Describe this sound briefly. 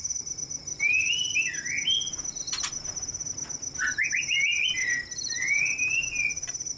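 White-rumped shamas (murai batu), a courting male and female, calling back and forth in short rising and falling whistled phrases that come in quick runs with brief gaps. A steady high cricket trill runs underneath.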